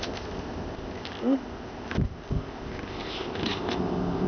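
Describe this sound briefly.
Nylon gill net rustling and scraping in the hands as a large fish is worked free of the mesh, a scatter of small clicks over a steady low background rumble.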